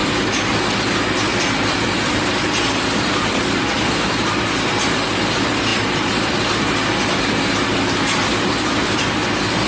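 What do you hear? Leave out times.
Chicken cage wire mesh welding machine running.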